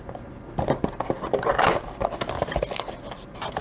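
Cardboard Donruss Optic trading-card box being opened by hand: a run of crackles, scrapes and taps as the lid flap is pulled open, the loudest about two seconds in.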